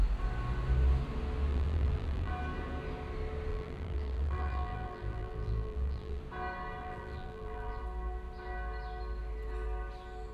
cologne, south, severinskloster, verkehr und tauben - koeln, sued, severinskloster, glocken
mittagsglocken von st. severin, schritte und radfahrer
soundmap nrw - social ambiences - sound in public spaces - in & outdoor nearfield recordings